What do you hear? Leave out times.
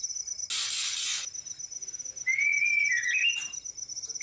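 White-rumped shamas (murai batu) calling to each other in courtship.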